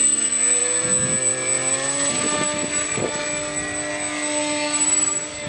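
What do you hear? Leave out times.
Twin electric motors and propellers of a small foam RC plane whining in flight, their pitch stepping and gliding up and down as the throttle changes. Wind rumbles on the microphone.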